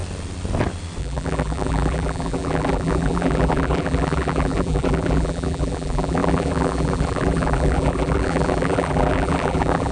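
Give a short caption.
Multirotor drone's motors and propellers running in a steady hum with a thin high whine, picked up by the camera on the drone itself, with wind buffeting the microphone in gusts that swell and fade.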